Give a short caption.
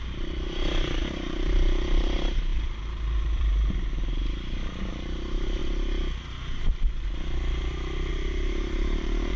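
Dirt bike engine running on a wooded trail ride.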